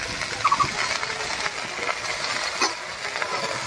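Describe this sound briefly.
Food sizzling in a hot iron kadai as handfuls of chopped jute leaves are dropped onto frying potato, pumpkin and spice paste.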